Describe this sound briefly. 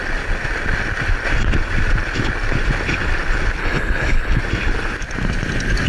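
Fatbike riding on a packed snow trail.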